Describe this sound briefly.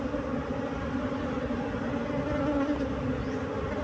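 A colony of honeybees buzzing in a steady, even hum as it is moved onto its comb in a new wooden hive box.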